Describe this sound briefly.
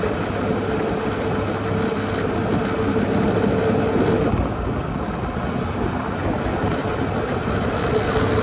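A small motor vehicle running steadily along a road.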